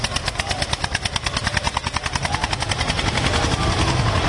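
Diesel tractor engine running close by with a rapid, even chugging knock, which fades into a steadier engine and crowd rumble near the end.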